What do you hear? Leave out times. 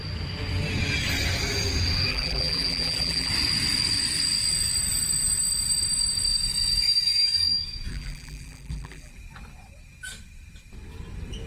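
BDZ class 45 electric locomotive hauling passenger coaches.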